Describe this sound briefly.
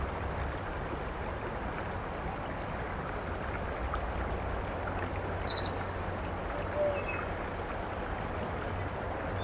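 Creek water running over rocks, a steady rush.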